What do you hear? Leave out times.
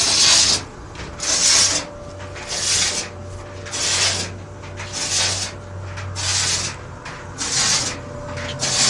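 White Westinghouse clothes dryer running empty.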